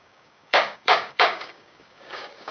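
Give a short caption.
A hammer driving a small nail into a wall.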